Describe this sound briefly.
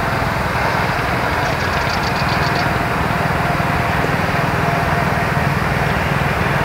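Distant jet aircraft engines running: a steady low rumble and hiss with a faint high whine.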